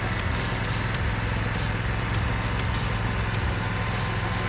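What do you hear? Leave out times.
Gas-powered string trimmer engines running steadily, with frequent small clicks over the hum.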